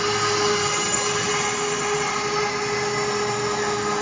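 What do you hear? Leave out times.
CNC router spindle running at a steady high whine while the router bit cuts into a cherry wood board.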